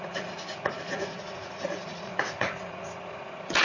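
A few faint scattered clicks and taps, then a louder sharp click near the end, over a low steady hum.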